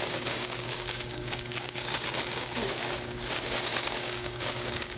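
Clear plastic packaging bag crinkling and rustling as it is handled and opened, over a steady low hum.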